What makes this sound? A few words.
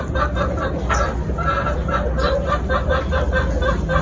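chicken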